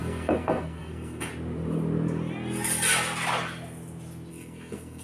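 A plate and its fork and spoon clinking as the dishes are picked up off the table: two sharp clinks about half a second in, another about a second later, then more clattering handling around three seconds in.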